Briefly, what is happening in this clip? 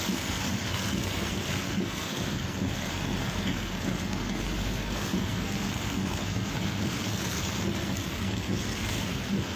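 Heavy rain drumming steadily on the roof and windscreen of a moving Daihatsu Gran Max, heard from inside the cabin, with the low steady hum of the engine and tyres on the wet road beneath it.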